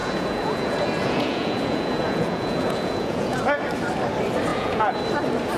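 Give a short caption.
Indistinct voices and general murmur in a large hall.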